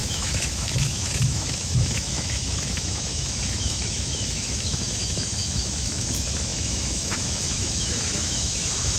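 Horse hoofbeats on a sand arena: three dull thuds about half a second apart from a horse passing close, over a steady low background noise.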